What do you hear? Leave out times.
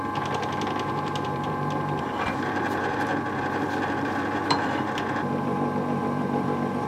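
Bench drill press motor running steadily while a spot drill bit cuts into a metal plate held in a jig, with a few light scraping clicks from the cut.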